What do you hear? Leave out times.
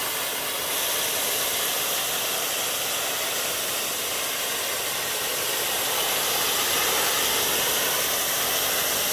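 Kärcher K5 electric pressure washer running, its lance jet hissing steadily as it blasts grime off a weathered wooden table and the gravel beneath, with a steady motor hum under the spray.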